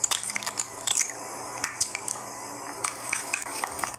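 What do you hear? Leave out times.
Close-miked ASMR sounds: a dense stream of small, crisp clicks and crackles.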